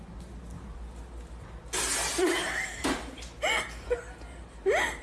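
A sudden loud, breathy vocal outburst about one and a half seconds in, then two short rising exclamations, a startled reaction mixed with laughter.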